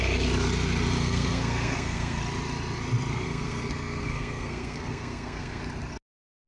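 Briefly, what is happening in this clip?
A motor scooter passing close by and riding away.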